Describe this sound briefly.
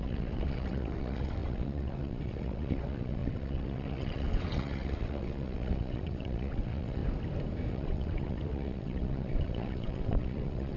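Merit 25 sailboat under sail: a steady low rumble of wind on the microphone and water along the hull.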